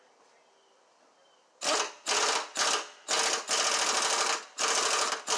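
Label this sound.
impact wrench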